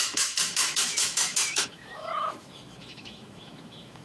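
A man laughing heartily: a rapid run of 'ha' bursts, about six a second, that stops about two seconds in. After that there is only faint background.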